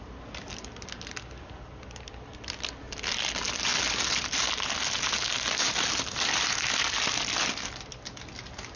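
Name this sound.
plastic bag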